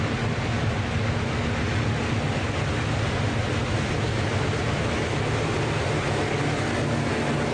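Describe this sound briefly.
A Delaware-Lackawanna freight train's Alco diesel locomotives run loud as they pass close by, their engines a steady low drone.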